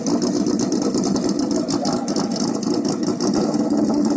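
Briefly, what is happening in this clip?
Two drag-racing motorcycles held at revs on the starting line.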